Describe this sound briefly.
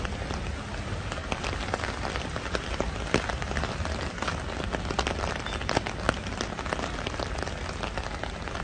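Steady rain falling, with many individual drop impacts close by ticking over an even hiss, and a low steady rumble underneath.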